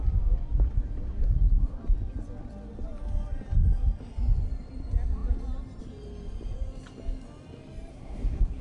Åen, Århus
Close to Åen and a clothing store.
Aarhus, Denmark